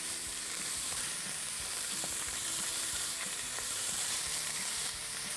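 Pieces of pork neck sizzling steadily in hot oil in a stainless steel pot on very high heat as they are laid in to sear, with small crackles now and then.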